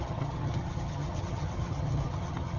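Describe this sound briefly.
Cloth dampened with acetone rubbing back and forth over a stainless steel sheet, wiping off adhesive residue left by sun-baked protective film, with a few light ticks. A steady low rumble runs underneath.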